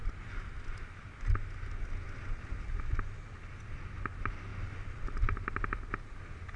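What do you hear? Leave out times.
Mountain bike riding fast down a dirt singletrack, heard from a camera on the rider: a steady rumble of wind on the microphone and tyres on dirt.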